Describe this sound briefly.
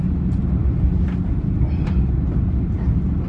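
Steady low rumble of a moving train heard inside the passenger carriage, with scattered clicks and knocks in the first part.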